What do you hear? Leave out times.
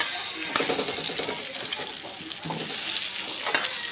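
A spoon stirring mango pieces in jaggery syrup in a metal kadhai, clinking and scraping against the pan now and then, over a steady sizzle of the cooking.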